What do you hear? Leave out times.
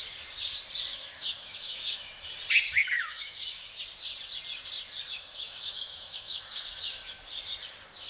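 Dawn chorus of many small birds chirping densely and without a break.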